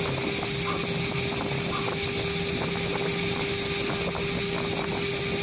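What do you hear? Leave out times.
CNC engraving machine spindle running while its bit engraves lettering into aluminium composite panel (ACP): a steady, unbroken whine over the noise of the cut.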